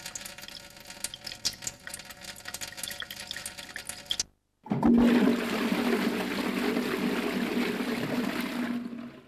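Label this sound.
running water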